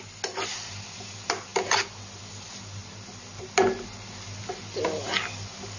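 Metal spatula scraping and clinking against a wok in irregular strokes while bean sprouts and vegetables stir-fry in a little broth, with sizzling underneath.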